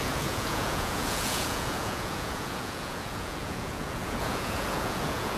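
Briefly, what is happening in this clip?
Heavy surf.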